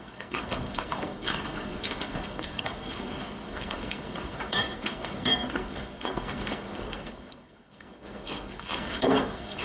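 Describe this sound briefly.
Metal chopsticks mixing sauced noodles in bowls: irregular sharp clicks and clinks of the chopsticks against the bowls, with soft stirring noise between them.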